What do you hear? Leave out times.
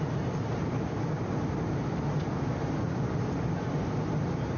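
Steady low rush of cabin noise inside an Embraer E190 airliner in flight, from its engines and the air streaming past the fuselage.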